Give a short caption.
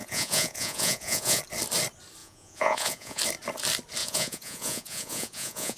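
Mustard seeds and green chillies being ground on a flat grinding stone (shil-nora), the hand stone rubbed back and forth in rapid, rhythmic rasping strokes.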